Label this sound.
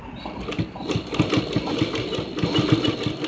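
sewing machine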